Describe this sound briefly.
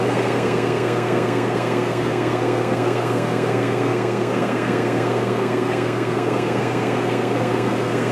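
Steady machine hum with a low drone and an even fan-like hiss, unchanging throughout.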